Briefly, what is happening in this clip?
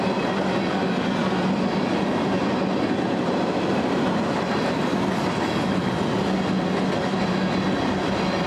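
Freight cars of a long manifest freight train rolling past close by: the steady, loud noise of steel wheels running on the rails.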